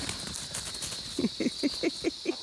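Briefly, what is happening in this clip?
A chicken clucking.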